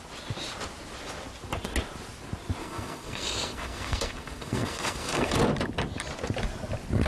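Knocks and rubbing from a handheld camera being moved around and bumped against wooden doors or cabinetry, with a louder scraping rustle about five and a half seconds in and another bump near the end.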